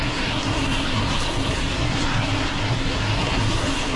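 John Deere tractor's engine running steadily under load while pulling a subsoiler, heard from inside the cab as a constant low drone. A faint steady whine joins near the end.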